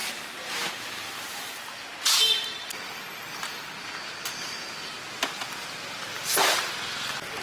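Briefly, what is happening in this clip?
Steady hiss of stir-frying in a wok at a street-food stall, with a few sharp metallic clanks and scrapes, one of them ringing briefly.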